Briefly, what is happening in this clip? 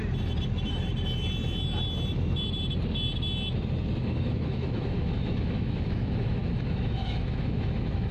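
Steady engine and road noise heard from inside a moving vehicle in traffic, with horns honking.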